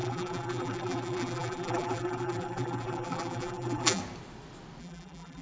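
Bench-top drill press motor running steadily at full speed. About three and a half seconds in, its paddle switch clicks off and the motor quickly dies away.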